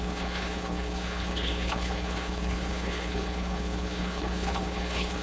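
Steady electrical mains hum, a low buzz that holds unchanged, with a few faint clicks about one and a half seconds in and again near the end.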